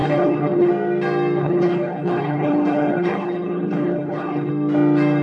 vianden, bell tower
Inside the bell tower of Vianden.
First recording - the bells starting one after the other until they all play and finish together.
Vianden, Glockenturm
Im Glockenturm von Vianden. Erste Aufnahme - die Glocken beginnen eine nach der anderen bis alle zusammen klingen und zusammen aufhören.
Vianden, clocher
À l’intérieur du clocher de l’église de Vianden.
Premier enregistrement – les cloches se lancent les unes après les autres puis jouent et s’arrêtent ensemble.
Project - Klangraum Our - topographic field recordings, sound objects and social ambiences
Vianden, Luxembourg, 4 August 2011, ~14:00